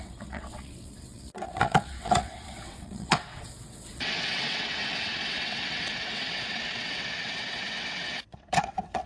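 A few knocks and clatters, then an electric food chopper's motor runs steadily for about four seconds, chopping boiled chana dal, and cuts off suddenly, followed by a couple more clicks.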